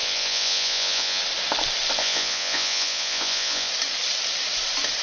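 Chopped onions sizzling steadily in hot oil in a stainless steel pressure cooker, stirred with a slotted steel spoon that gives a few light clicks against the pot.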